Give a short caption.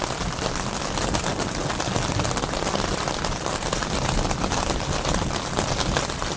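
Steady rain falling in a mountain thunderstorm.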